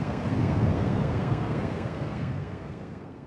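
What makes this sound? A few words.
ocean waves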